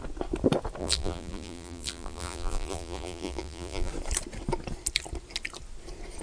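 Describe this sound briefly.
Close-miked eating of soft noodles and stir-fried vegetables: chewing with many small wet mouth clicks and smacks, and a little crunch.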